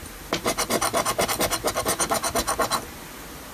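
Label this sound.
scratch card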